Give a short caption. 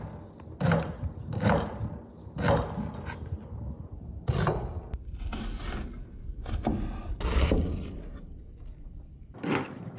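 Kitchen knife cutting vegetables on a wooden cutting board.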